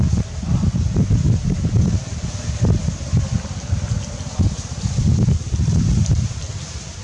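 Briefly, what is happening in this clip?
Wind buffeting the microphone: an irregular low rumble in gusts.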